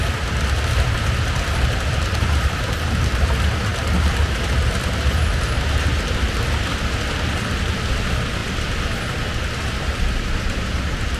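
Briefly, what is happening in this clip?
Märklin H0 model train running on the layout.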